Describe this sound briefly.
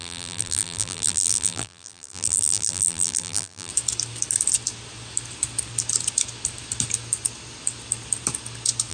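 Typing on a computer keyboard.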